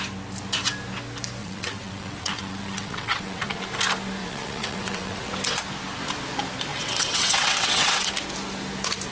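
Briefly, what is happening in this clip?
Scattered light clicks and taps as a plastic hubcap is fitted over a steel wheel and its plastic lug nut caps are snugged with a socket, over a steady low hum.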